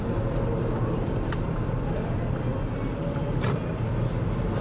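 Car engine and road noise heard from inside the cabin while driving slowly, a steady low rumble. Two short sharp clicks come about one and a half seconds in and again past three and a half seconds.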